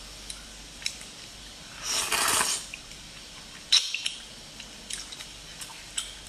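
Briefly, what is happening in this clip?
Chopsticks clicking and scraping against a plate while picking up pieces of scallop and noodles in sauce.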